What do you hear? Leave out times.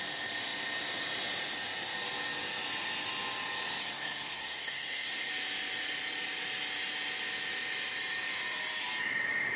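Stone profiling cutting machines running.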